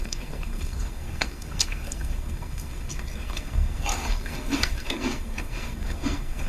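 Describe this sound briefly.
Chewing of a cookie and other food, with scattered small sharp mouth clicks.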